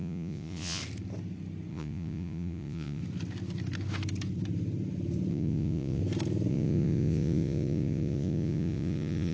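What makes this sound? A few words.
motorcycle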